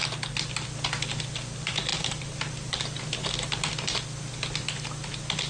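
Computer keyboard typing: quick, irregular keystrokes throughout, over a steady low hum.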